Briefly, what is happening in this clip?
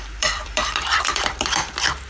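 Thick paratha batter being stirred in a cut-glass bowl. Wet scraping and squelching.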